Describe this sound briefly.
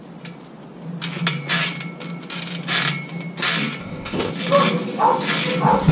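A metal monkey-bar frame clinking and the leafy tree branches laid over it rustling as a child swings hand over hand across the bars.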